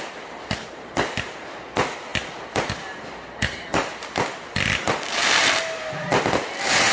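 Aerial fireworks going off: a run of sharp bangs at irregular spacing, about two or three a second, giving way from about five seconds in to a louder, continuous hissing crackle.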